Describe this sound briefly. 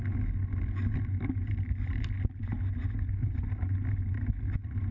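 Steady loud rumble and rattle of a cyclocross bike rolling over a dirt singletrack, picked up through a bike-mounted action camera: tyre and frame vibration with small knocks from the trail surface.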